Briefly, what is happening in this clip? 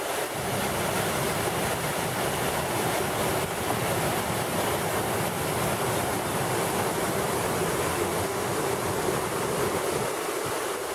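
Floodwater of a swollen river rushing and churning over rapids, a loud, steady roar of whitewater.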